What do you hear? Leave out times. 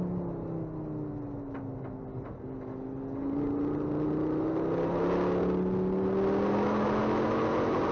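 Ford Focus ST track car's engine heard from inside the cabin, driven hard on track. Its pitch climbs under acceleration and drops sharply several times at gear changes or lifts, with surges of rushing road and wind noise.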